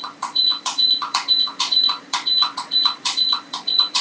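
iRepair MS1 desoldering platform beeping with each button press, a quick run of short high beeps with clicks at about three to four a second, each press raising the temperature setting by 10 degrees. A faint steady hum underneath.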